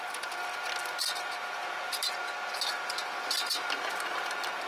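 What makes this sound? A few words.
paint roller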